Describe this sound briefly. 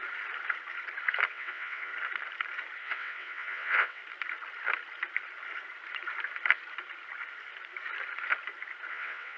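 Racing kayak under way.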